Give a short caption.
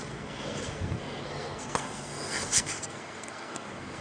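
Handling noise of a camera and objects being moved about on a desk.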